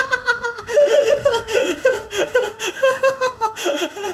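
A man laughing hard in long runs of rapid ha-ha pulses, with a short break about a second in.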